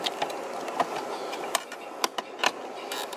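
Plastic mirror cap of a 2015 Mustang GT being pressed onto its side-mirror housing: a run of sharp clicks and snaps as the cap's clips seat. The loudest clicks come close together near the end.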